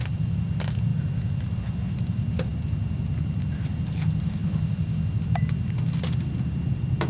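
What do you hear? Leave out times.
Handheld camera handling noise: a steady low rumble with several sharp clicks at irregular intervals.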